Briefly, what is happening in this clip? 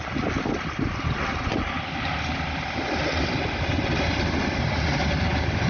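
Ford New Holland 7840 tractor's diesel engine running steadily under load as it pulls a Sperry New Holland Hayliner 370 small square baler picking up hay.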